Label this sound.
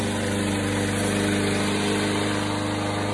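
lawn mower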